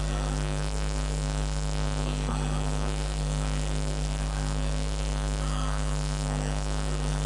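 Steady electrical mains hum from the recording and sound-system chain, with a single faint click about two seconds in.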